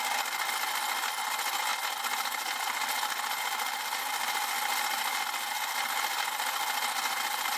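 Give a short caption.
Molecular motion demonstrator running: its vibrating sides shake a trayful of glass marbles into a dense, steady rattle against the metal frame and the divider.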